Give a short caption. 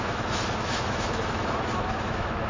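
Hino Poncho small bus's diesel engine running, heard inside the passenger cabin as a steady hum, with a few light rattles.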